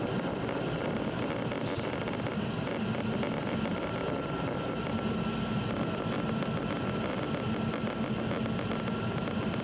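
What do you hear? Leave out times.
Steady cabin noise of a Boeing 717-200 on approach: airflow over the fuselage and the hum of its rear-mounted Rolls-Royce BR715 turbofans heard from inside, with a faint high whine that comes and goes.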